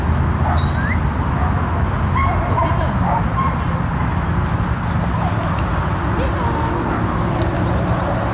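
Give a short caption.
Outdoor ambience: a steady low hum with faint, scattered distant voices and dog sounds over it.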